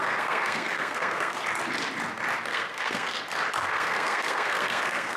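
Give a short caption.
Audience applauding.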